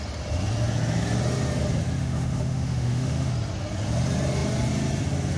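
GMC Sierra HD's Duramax diesel V8 revving hard under load as the truck's wheels spin in soft sand, easing briefly about two-thirds of the way through and then pulling again.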